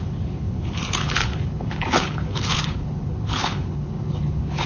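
Rabbit chewing dry food pellets from a plastic tray: a faint series of short, irregular crunches.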